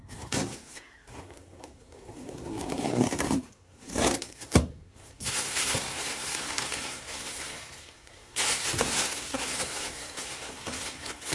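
A knife slits packing tape on a cardboard box with a few short scrapes and rips. From about halfway on, a plastic bag inside the box rustles and crinkles for long stretches as it is opened.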